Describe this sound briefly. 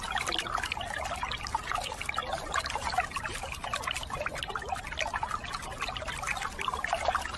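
A thin stream of water pouring steadily onto plastic toy cars and trucks, splashing off them and into a toy truck's bed.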